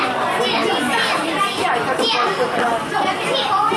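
Several children's voices talking and calling out over one another in a large hall.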